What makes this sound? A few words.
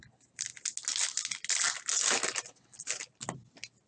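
card pack wrapper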